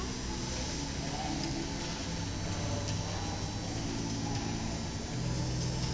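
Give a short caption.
Steady background noise of an indoor climbing gym: a constant low hum with indistinct voices.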